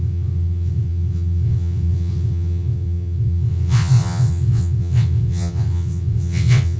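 Steady low electrical hum, with a short rustle about three and a half seconds in and a few light clicks and rustles of handling after it.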